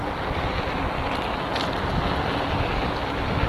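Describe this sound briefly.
Wind rushing and buffeting over the microphone as a Kingsong 16X electric unicycle rides along the road at speed, a dense steady rumble.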